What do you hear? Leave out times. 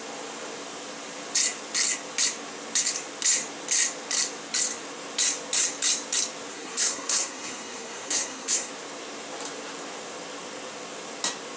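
Hand hammer striking a red-hot steel bar on an anvil.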